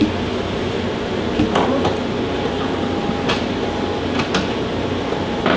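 Miele bean-to-cup espresso machine running with a steady hum and a few sharp clicks as it finishes dispensing a latte macchiato.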